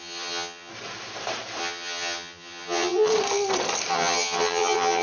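Rustling and small clicks, then from about three seconds in a baby's voice making long, drawn-out vocal sounds.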